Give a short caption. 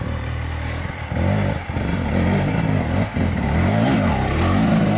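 Dirt bike engine revving hard under load, its pitch rising and falling continually as it climbs a rocky hill.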